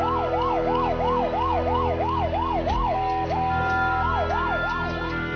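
Ambulance siren in a fast yelp, rising and falling about three times a second. It breaks into a short steady tone about three seconds in, then yelps again and trails off near the end.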